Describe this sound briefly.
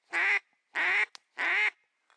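Duck quacking loud and close.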